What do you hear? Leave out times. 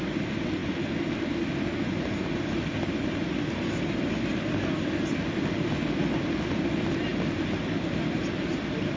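Steady low-pitched engine and airflow noise inside the cabin of a Boeing 737 on final approach, flaps extended.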